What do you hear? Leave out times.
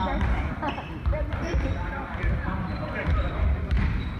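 Basketball bouncing on an indoor court floor in a sports hall.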